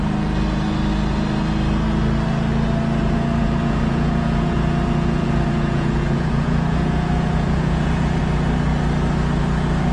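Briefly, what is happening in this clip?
Engine running at steady, held revs while towing a stuck mower out on a strap.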